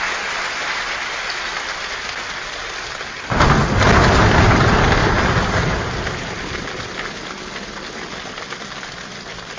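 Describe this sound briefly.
A choir imitating a rainstorm with body percussion.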